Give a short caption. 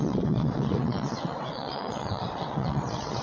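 Small birds chirping and singing over a steady outdoor hiss.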